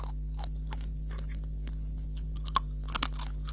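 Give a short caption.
Dry edible clay chunks being bitten and chewed close to the microphone: irregular sharp crunches, often in quick clusters, all through. A steady low hum runs underneath.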